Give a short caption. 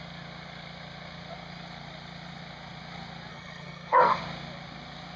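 A dog barking.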